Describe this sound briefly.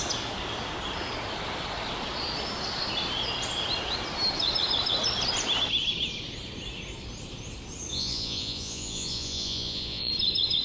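Birds calling: clusters of quick chirping trills and short whistled phrases, some rising and some falling, over a steady background hiss.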